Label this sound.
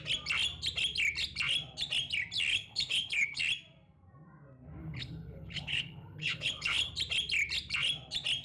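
myna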